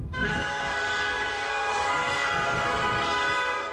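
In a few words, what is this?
train horn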